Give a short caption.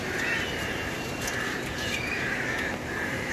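Crows cawing repeatedly, a string of short harsh calls over a steady background hiss.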